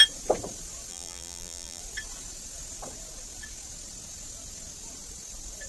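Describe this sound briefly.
Small scissors snipping green chillies: a few scattered sharp clicks.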